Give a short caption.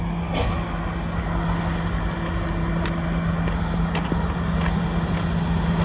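A steady low mechanical hum, like a running engine or machinery, holding an even pitch and growing slightly louder, under a rushing background noise with a few scattered sharp clicks.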